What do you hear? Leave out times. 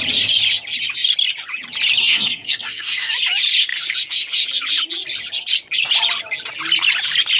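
A group of budgerigars chattering and chirping without a break, many birds twittering at once.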